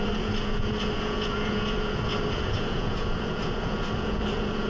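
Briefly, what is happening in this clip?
Terminal machinery of a 1982 Stadeli fixed-grip double chairlift running with a steady mechanical hum and a regular clicking, as chairs come around at the loading station.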